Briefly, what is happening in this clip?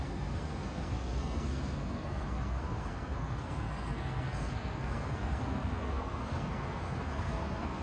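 Steady city street traffic: the rumble and tyre noise of passing vehicles.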